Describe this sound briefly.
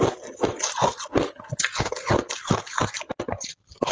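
Shaved ice crunching between the teeth in a dense, irregular run of crackly crunches, with a metal spoon scraping ice in the bowl.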